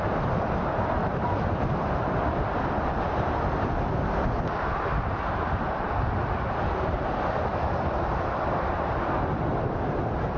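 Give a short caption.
Steady motorway traffic noise: lorries and cars passing at speed, their tyres on the road and diesel engines blending into one continuous rush.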